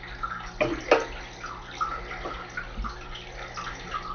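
Water sloshing and dripping as a long pipette is worked through a small glass tank of green water, with a couple of light knocks about a second in and a steady low hum underneath.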